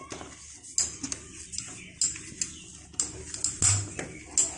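Soft dough being kneaded by hand on a stone kitchen slab: irregular small slaps and clicks as the dough is pressed, folded and pulled against the stone, with one louder slap about four seconds in.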